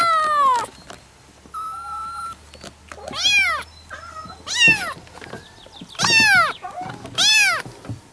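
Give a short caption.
Cats meowing over and over.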